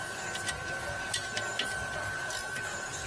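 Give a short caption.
A few sharp clicks and taps from a car's front brake caliper being handled.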